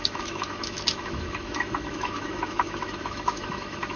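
Cooked crab being pulled apart by hand and eaten close to the microphone: irregular small cracks, clicks and mouth sounds. Under them runs a steady trickle of water, typical of an aquarium filter.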